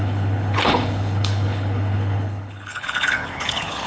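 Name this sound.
birdsong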